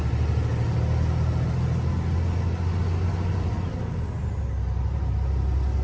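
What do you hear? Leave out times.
Heavy truck's diesel engine running under way, with its steady low drone and road noise heard from inside the cab.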